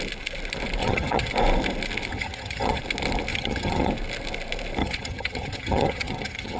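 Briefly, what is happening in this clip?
Underwater ambience heard through a diving camera's housing: a constant fine crackle with irregular soft knocks and rustles.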